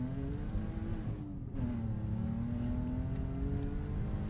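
Alfa Romeo 147 GTA's 3.2-litre Busso V6 accelerating hard, heard from inside the cabin. The revs climb steeply in first gear, drop with a quick upshift about one and a half seconds in, then climb again in second.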